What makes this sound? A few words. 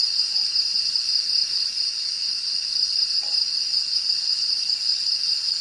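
insects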